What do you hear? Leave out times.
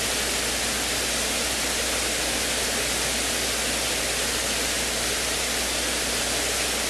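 Steady static hiss from the recording's audio line, unchanging throughout, with no voices or other sounds standing out above it.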